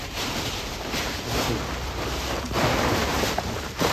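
A large plastic rubbish bag rustling and crinkling in a series of uneven surges as it is handled and carried close by.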